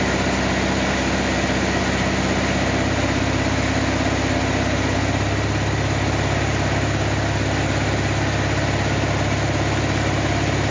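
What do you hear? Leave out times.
Steady drone of a Van's RV-7A light aircraft's piston engine and propeller in cruise.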